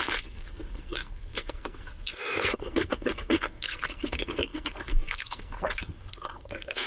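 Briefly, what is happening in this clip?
Close-miked chewing of crispy food: a rapid, dense crackle of small crunches, with a few louder bites.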